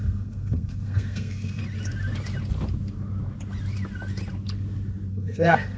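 A boat's engine idling with a steady low hum, under faint voices. A man speaks one short word near the end.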